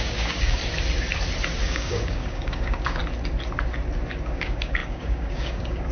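Golden retriever puppy eating from a glass bowl: chewing with irregular light clicks of food and teeth against the glass, several a second.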